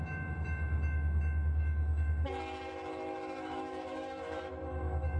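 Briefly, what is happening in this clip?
Diesel locomotive's multi-chime air horn sounding for a grade crossing: a long blast, a short one.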